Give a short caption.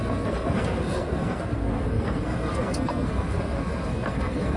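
Caterpillar 312D L excavator's diesel engine running steadily while the boom and bucket are worked on the hydraulics.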